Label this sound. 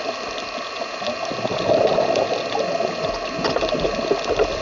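scuba bubbles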